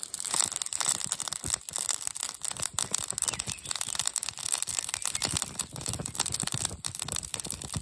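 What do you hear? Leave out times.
Small wood fire crackling and snapping in a folding stainless-steel twig stove (Bushbox LF) under a pot.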